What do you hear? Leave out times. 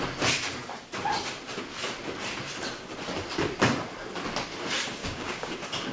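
Muay Thai sparring: irregular slaps and thuds of gloved punches and kicks landing on gloves and arms, with feet shuffling on a mat.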